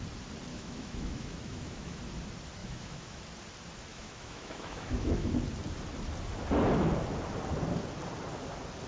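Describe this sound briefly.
Heavy rain hissing steadily, broken by thunder.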